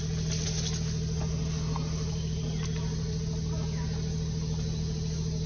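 A motor running steadily: a low, even hum that does not change.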